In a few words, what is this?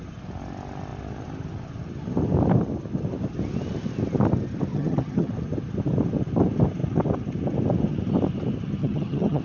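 jet airliner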